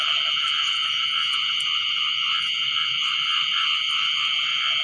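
Steady night chorus of frogs and insects in a flooded rice paddy, several layered trilling bands running on without a break.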